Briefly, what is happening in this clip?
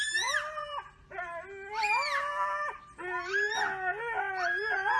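A husky howling along with a toddler's high wailing cry: several long, wavering howls with short breaks between them, the two voices overlapping at times.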